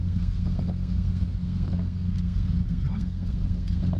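Steady low rumble picked up by a police body camera's microphone, with faint voices in the background.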